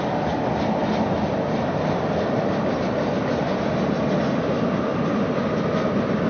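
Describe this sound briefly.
Freight train tank cars rolling steadily across a steel bridge, a continuous loud rumble and clatter of steel wheels on the rails.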